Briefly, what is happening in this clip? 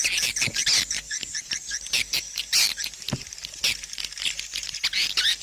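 Swiftlet calling sound: a dense, unbroken chorus of high twittering chirps and fast clicks. It is the kind of lure recording played to draw swiftlets into a bird house to roost and nest.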